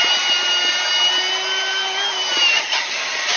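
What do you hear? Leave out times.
Cordless drill spinning a chimney-sweep brush on rods inside a stainless steel chimney pipe to scrub out soot.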